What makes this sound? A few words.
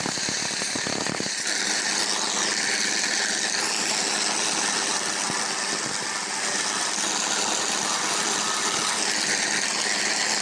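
belt sander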